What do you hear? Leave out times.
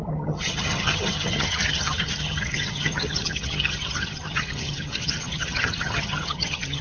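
Water running and pouring steadily.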